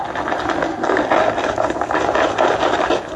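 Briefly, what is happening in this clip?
Semogue Owners Club boar-bristle shaving brush whisking Noble Otter shaving soap lather in a bowl, with water being worked in to build the lather. The sound comes in spells broken by several brief pauses.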